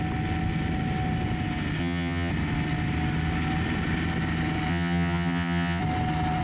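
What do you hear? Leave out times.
Yanmar tractor's diesel engine running steadily under load, its pitch wavering only slightly, as it drives its steel cage wheels through deep paddy mud to break it up.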